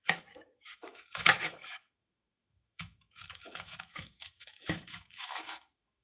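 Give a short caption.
Kitchen knife cutting through a raw onion held in the hand over a plate: a few short bursts of slicing.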